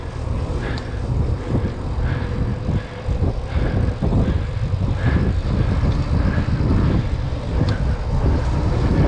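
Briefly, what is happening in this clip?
Ride noise from a 700c single-speed bicycle in motion: a heavy, fluctuating wind rumble on the microphone, with tyre noise and scattered clicks and rattles from the bike rolling over pavement.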